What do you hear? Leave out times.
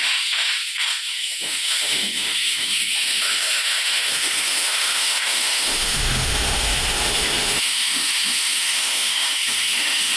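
Water from a garden hose spraying and splattering onto the mud-caked tracks, undercarriage and boom of an XCMG XE80C mini excavator, a steady hiss of spray.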